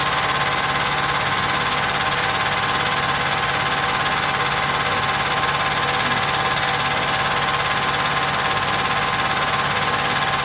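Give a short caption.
Film projector running steadily, a constant mechanical whir that plays on without a break.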